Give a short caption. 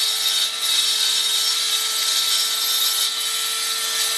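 Electric woodworking power tool running and cutting wood, a dense steady noise over an even motor hum.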